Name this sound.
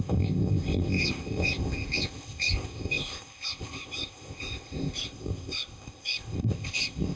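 bird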